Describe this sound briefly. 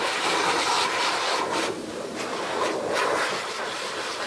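Pet grooming blower pushing a steady rush of air through its corrugated hose to dry a long-haired cat's coat. The hiss swells and dips as the nozzle moves over the fur.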